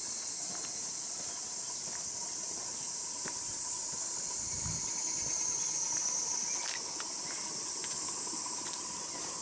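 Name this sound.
insects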